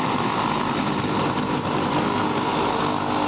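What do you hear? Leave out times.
Several racing karts with Briggs & Stratton Animal single-cylinder four-stroke engines running at race speed as a pack, a continuous engine drone that never drops out.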